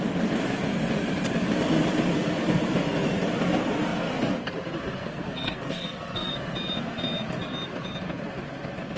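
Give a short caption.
5-ton rough terrain forklift's engine running as the machine drives and raises its mast, the sound changing abruptly several times.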